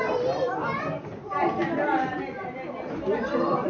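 Indistinct chatter of several voices talking over one another, no one clear speaker.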